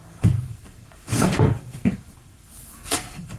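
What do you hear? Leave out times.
Metal clanks and scrapes from a hand-lever bar bender as a flat steel bar is worked into a ring, with a handful of sharp knocks.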